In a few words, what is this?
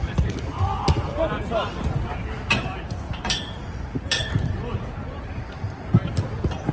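football kick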